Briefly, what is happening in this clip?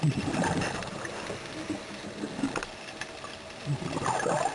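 Scuba regulator breathing underwater.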